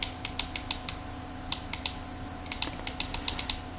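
Light, rapid clicks from a computer's input controls, in quick runs with a short gap in the middle, while a brush stroke is drawn in an image editor.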